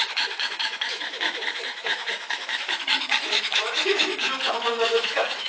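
Adult pug panting fast and close to the microphone, a rapid, even run of short breaths.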